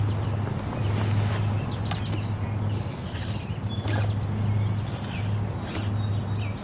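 Outdoor ambience: a steady low hum that swells and fades, a few short bird chirps near the start, and three light clicks spread through.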